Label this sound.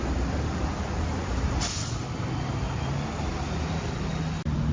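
bus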